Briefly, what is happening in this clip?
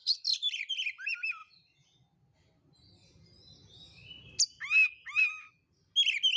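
Oriental magpie-robin (kacer) singing.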